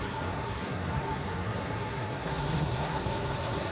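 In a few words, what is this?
machinery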